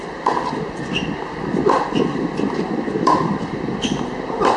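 Tennis balls struck with rackets in a groundstroke rally: four sharp pops, about a second and a half apart.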